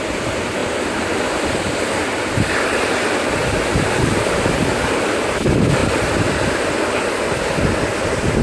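Ocean surf breaking and washing over a rocky shoreline, a steady rushing noise. Wind buffets the microphone in gusts, the strongest about five and a half seconds in and again near the end.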